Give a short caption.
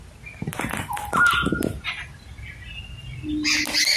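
Birds calling.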